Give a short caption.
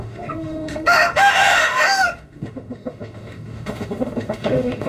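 Young chickens clucking.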